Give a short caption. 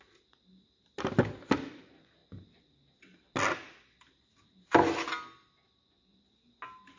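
Power tools being picked up and set back down on a workshop tool table: a series of separate thunks and knocks of tool bodies against plywood and steel, about a dozen spread out with short quiet gaps.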